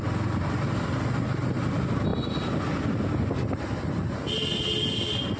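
Yamaha MT-15's single-cylinder engine running steadily in third gear at low speed, heard from a helmet-mounted camera with some wind noise. Short high-pitched tones sound a few times, about two seconds in and again from the middle to near the end.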